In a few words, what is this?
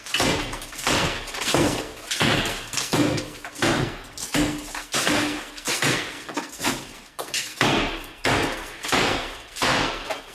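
hammer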